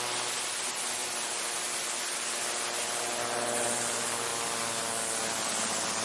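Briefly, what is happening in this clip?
Gyroplane's engine and pusher propeller running steadily in flight, heard from a camera on the airframe, with wind rushing over the microphone.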